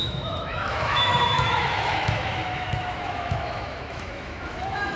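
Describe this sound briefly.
Volleyball bouncing and thudding on a hardwood gym floor, with voices calling out in long drawn-out tones that echo around the gym.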